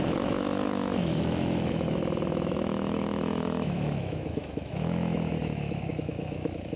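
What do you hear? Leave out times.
Dirt bike engine heard close up, revving up and down through the gears.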